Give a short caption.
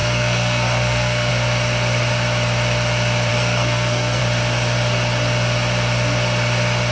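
Hot air rework station blowing steadily, a constant low hum under an even airy hiss, as it heats an old digitizer FPC connector to melt its solder for removal.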